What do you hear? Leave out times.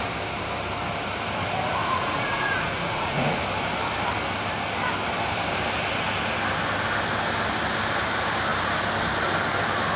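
Insects calling steadily: a high, fast and even pulsing.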